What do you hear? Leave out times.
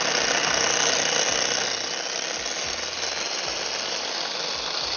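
Electric hand mixer running steadily, its twin beaters whipping two egg whites to a froth in a glass bowl.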